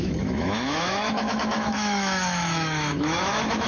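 Heavy motorcycle engines being revved by riders. The pitch climbs about a second in, holds high and sags slightly, then drops sharply and rises again about three seconds in.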